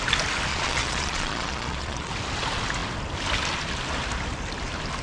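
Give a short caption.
Small waves of the River Thames lapping steadily on a pebbly foreshore, with a low rumble of wind on the microphone.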